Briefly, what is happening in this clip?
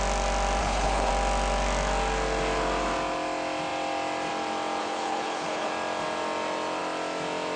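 Powder packing machine running: a steady mechanical hum with several held tones.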